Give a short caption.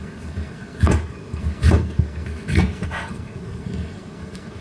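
Chef's knife cutting bell peppers and chili peppers on a wooden cutting board.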